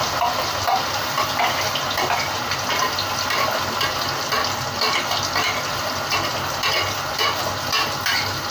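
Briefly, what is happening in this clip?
Onion-cashew-sesame paste sizzling as it goes into hot oil in a kadhai, with a spoon scraping it out of a cup and clicking against the rim many times at an irregular pace.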